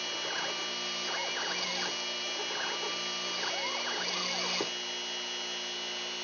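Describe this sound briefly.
Homebuilt CNC router with a Dremel as spindle: the axis stepper motors whine up and down in pitch again and again as the machine moves, over the steady whine of the spinning Dremel.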